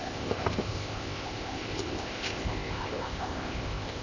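Busy pedestrian street ambience: indistinct voices of passers-by over a steady low rumble, with a few short clicks about half a second in.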